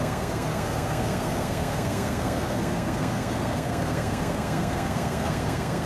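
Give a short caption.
Deutz-Fahr Agrolux 80 tractor's diesel engine running steadily under load, driving a Shaktiman Tusker rotavator that churns through banana stalks and soil.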